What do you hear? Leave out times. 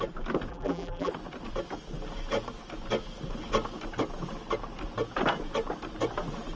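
1910 Davey Paxman agricultural steam traction engine running, its exhaust beating in an even, repeated chuff.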